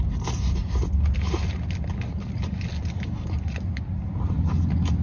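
Biting into and chewing a Whopper burger: small wet clicks and soft crunches of bun and lettuce, with the paper wrapper crackling, over a steady low rumble.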